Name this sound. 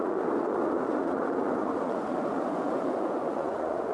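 jet airliner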